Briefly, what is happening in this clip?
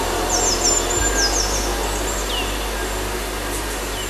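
A quiet ambient meditation soundscape.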